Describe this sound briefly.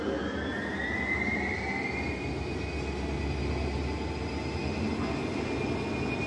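Commercial front-loading laundromat washing machine starting its spin.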